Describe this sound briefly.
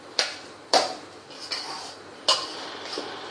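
Stainless steel spoon, cup and bowl clinking.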